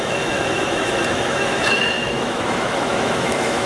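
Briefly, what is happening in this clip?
Large Monarch engine lathe running under power, its 30 hp main motor and geared headstock turning the 28-inch four-jaw chuck: a steady mechanical din with a thin high whine and light metallic clinking, growing slightly louder.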